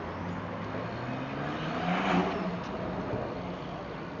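Street traffic: a heavy motor vehicle's engine running close by, with a swell of noise that peaks a little over one and a half seconds in as it passes.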